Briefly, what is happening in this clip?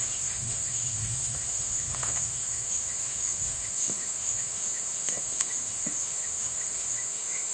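A high-pitched, steady drone from a chorus of insects.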